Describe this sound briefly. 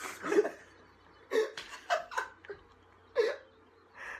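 Young men laughing hard, in repeated bursts with short pauses between.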